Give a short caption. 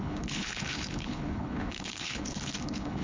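Crisp, flaky baked yufka börek crackling as a finger presses into its layered top crust and breaks it, in about three crunchy bursts. The crackle shows the pastry is baked properly crisp (çıtır çıtır).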